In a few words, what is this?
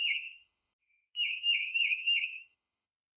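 tufted titmouse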